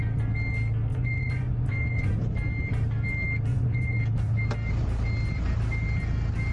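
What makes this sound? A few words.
reversing alarm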